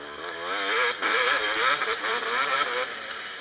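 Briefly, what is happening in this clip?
Kawasaki KX250 motocross bike's engine revving up and down under hard riding, the pitch rising and falling with the throttle.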